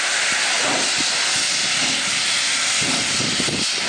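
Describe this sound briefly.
Steam locomotive 3642, a NSWGR 36 class 4-6-0, hissing loudly and steadily as it lets off steam.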